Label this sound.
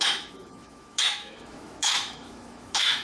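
kendama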